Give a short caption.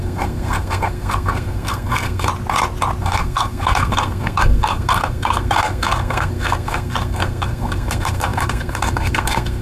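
A small metal tool scraping and breaking up pressed eyeshadow powder in its compact pan.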